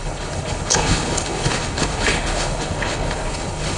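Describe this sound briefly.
Handling noise from assembling a 3D printer: scattered clicks, taps and small knocks of metal and plastic parts.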